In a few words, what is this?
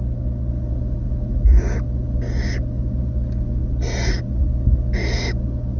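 barn owl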